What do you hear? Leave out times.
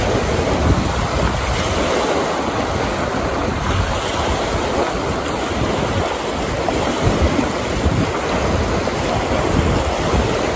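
Choppy lake waves breaking and washing over a rocky, pebbly shore.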